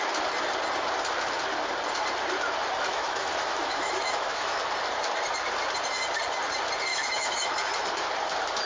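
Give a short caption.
G scale model freight train of USA Trains cars rolling past close by, a steady rumbling clatter of wheels on the track.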